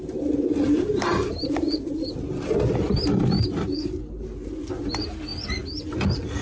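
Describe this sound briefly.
Pigeons cooing in a loft.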